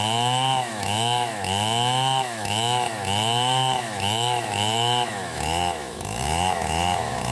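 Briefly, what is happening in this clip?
Two-stroke Stihl chainsaw ripping a log into lumber under full throttle.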